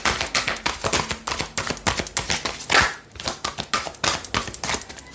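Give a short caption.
An oracle card deck being shuffled by hand.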